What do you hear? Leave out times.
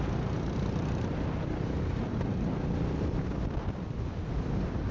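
Go-kart engine heard from on board, running hard throughout, its pitch rising and falling as the kart accelerates out of corners and slows into them.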